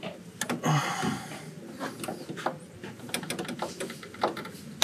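Hand tool working a bolt on the engine: irregular metallic clicks and scrapes, a short scraping rasp about a second in and a sharp metal clank near the end.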